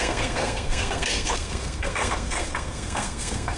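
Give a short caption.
Irregular light scrapes and clicks of a metal scraper against the inside of an old brass bugle tube, as decades of corrosion are scraped out before soldering.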